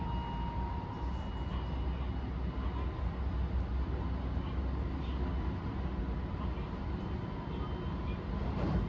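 Running noise heard inside a JR West 223 series 2000-subseries motor car with a Toshiba IGBT VVVF drive: a steady heavy rumble of wheels on rail with a faint high whine from the traction motors. A brief knock comes near the end.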